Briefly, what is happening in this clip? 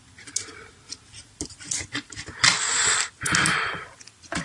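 Handling noise of plastic parts being turned over and fiddled with in the hands: scattered small clicks and taps with brief rustling and scraping, stopping and starting.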